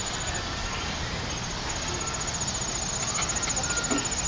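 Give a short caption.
A high, rapid, evenly pulsed insect trill over low steady background noise.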